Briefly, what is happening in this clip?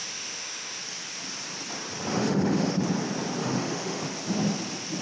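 Heavy rain falling in a steady hiss.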